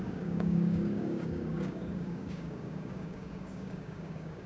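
A motor vehicle's engine on the street passing by, loudest about half a second in and slowly fading, over steady traffic noise.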